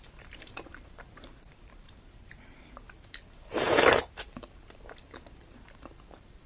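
Close-miked eating sounds: small mouth clicks and smacks of chewing, with one loud, short noisy burst about three and a half seconds in as a spoonful of food in chili butter sauce goes into the mouth.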